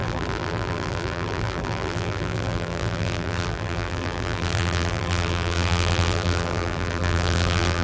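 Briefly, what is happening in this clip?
Diesel farm tractor engines running steadily.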